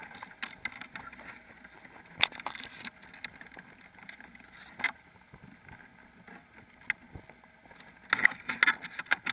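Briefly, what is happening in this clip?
Crabs moving against a GoPro in its underwater housing inside a crab pot, heard muffled through the housing.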